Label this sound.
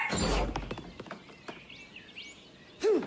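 rooster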